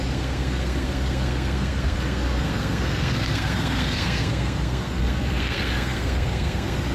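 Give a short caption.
Kobelco SK200 crawler excavator's diesel engine running steadily under load as it digs mud and swings.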